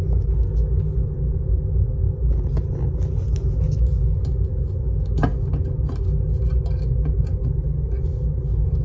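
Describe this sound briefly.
Steady low rumble of room and handling noise.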